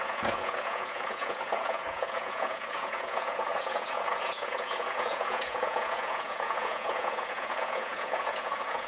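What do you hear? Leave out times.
Pork chop deep-frying in hot oil in a Presto electric deep fryer.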